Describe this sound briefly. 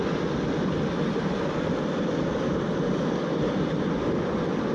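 Surf breaking and washing around in shallow water, with some wind on the microphone.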